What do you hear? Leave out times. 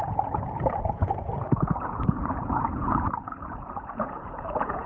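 River water rushing: a soft steady hiss.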